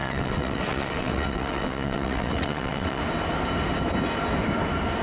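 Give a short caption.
A DB Cargo Class 66 diesel-electric locomotive, with its two-stroke V12 engine, approaches at low speed and passes close by. It grows steadily louder, and a steady high whine sits over the engine rumble.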